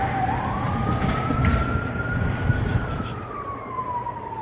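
Emergency vehicle siren in a slow wail. Its pitch dips near the start, climbs for about two seconds, then slides back down.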